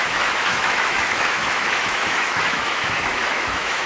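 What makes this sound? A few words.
applause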